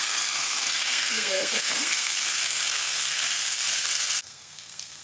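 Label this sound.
frying food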